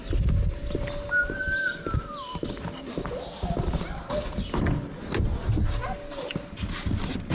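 Scattered knocks and thumps about a second apart, like footsteps and objects being handled, with a small child's voice briefly.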